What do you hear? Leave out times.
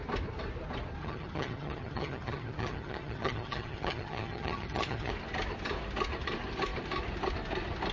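Old tractor engine running at a steady idle, with an even, rapid knocking beat.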